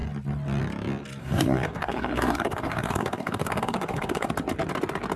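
Cho-Z Achilles Beyblade spinning in a yellow plastic Beyblade Burst stadium. It starts as a low whirr, then from about one and a half seconds in turns to a fast, continuous rattling clatter as the top runs across the stadium floor.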